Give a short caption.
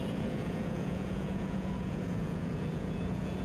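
Motorcycle being ridden through city traffic, heard from the rider's seat: the engine holds a steady note over an even rushing of road and air noise.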